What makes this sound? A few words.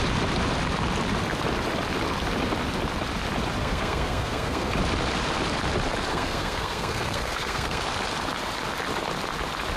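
rain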